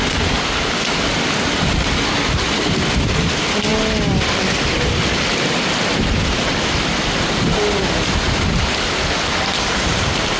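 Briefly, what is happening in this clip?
Shallow creek water running and splashing over sandstone ledges into pools, a steady rushing hiss.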